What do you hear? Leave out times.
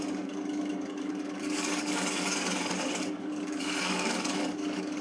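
Small clicks and knocks of an oak blank being fitted to a wood lathe's chuck.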